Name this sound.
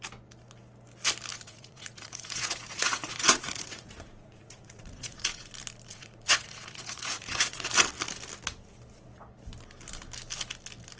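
pack wrapper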